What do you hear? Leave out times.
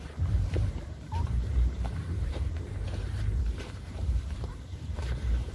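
Footsteps of a person walking on a dirt path while holding a phone, with an uneven low rumble of handling on the microphone.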